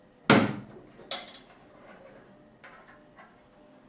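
Knocks and clatter as a desktop PC's power-supply cables and connectors are handled and bump against the metal case. There is one loud knock about half a second in, a second knock just after one second, and two fainter ones later.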